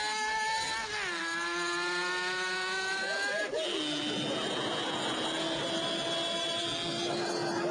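A man's voice imitating a Suzuki motorcycle engine at high revs: a long, steady whining note that dips slightly about a second in, then a second, lower held note from about three and a half seconds in, like a gear change.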